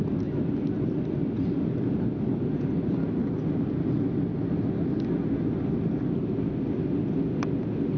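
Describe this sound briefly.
Airbus A320 cabin noise during descent: a steady, low rumble of engines and rushing air heard from a window seat.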